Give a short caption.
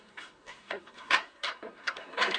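Clicks, knocks and scraping of hands working the plastic chip hood and fence of a switched-off Güde GADH 200 planer-thicknesser.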